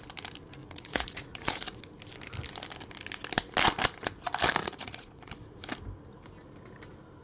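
A trading-card pack's plastic wrapper crinkling and tearing as gloved hands pull it open: a run of sharp crackles, loudest about three and a half to four and a half seconds in.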